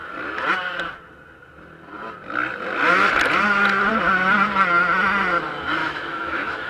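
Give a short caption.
Yamaha YZ125 two-stroke motocross engine at race pace, heard from on the bike, its pitch rising and falling with the throttle.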